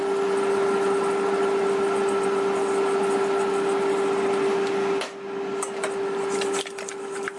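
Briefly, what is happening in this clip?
Seasoning shaken from shakers over raw chicken wings in a stainless steel bowl.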